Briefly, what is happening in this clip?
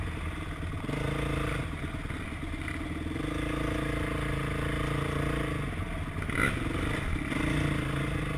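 Dirt bike engine running under way on a trail.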